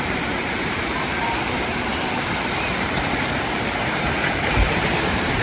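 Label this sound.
ocean waves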